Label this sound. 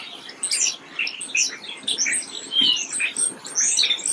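songbird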